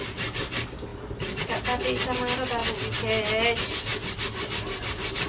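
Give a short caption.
Long stainless-steel rasp grater scraping a pale peeled root into a bowl, in quick, repeated strokes that keep up steadily.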